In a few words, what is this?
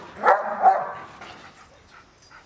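dog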